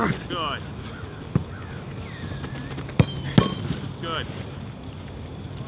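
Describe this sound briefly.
Soccer ball struck hard in a goalkeeper shooting drill: sharp smacks of boot and gloves on the ball, in two quick pairs with a lighter one between, the last the loudest. Short shouts follow the first pair.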